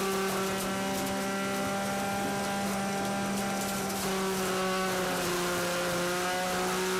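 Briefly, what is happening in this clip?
Electric juicer running with a loud, steady motor whine.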